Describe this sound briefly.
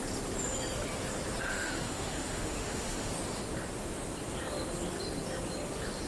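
Rainforest ambience: a steady hiss with many short bird chirps and calls scattered throughout.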